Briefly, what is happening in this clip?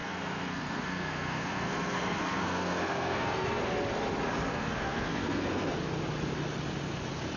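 Heavy road traffic: diesel trucks, buses and motorbikes running past, with vehicle horns tooting.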